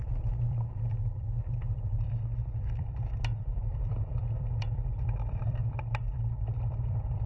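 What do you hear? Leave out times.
Bicycle ride heard through a handlebar-mounted camera: a loud, steady low rumble of vibration and wind.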